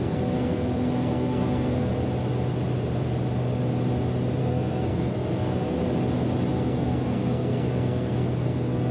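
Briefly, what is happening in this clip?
Beechcraft Baron's twin six-cylinder piston engines and propellers droning steadily inside the cabin.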